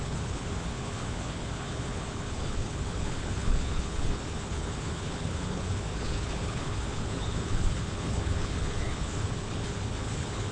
Cra., Medellín, Belén, Medellín, Antioquia, Colombia - inocencia fantasma
Este parque infantil se encuentra solo porque recién llovíó alrededor de las 5:45. DE allí se puede
deslumbrar la soledad que representa la ausencia de las inocentes almas de los niños jugando y
disfrutando de sus jóvenes vidas